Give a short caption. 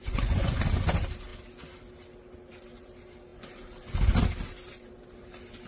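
Black-headed caiques flapping their wings as they swing and climb on hanging cloth strings, in several bursts of wing flutter separated by quieter pauses.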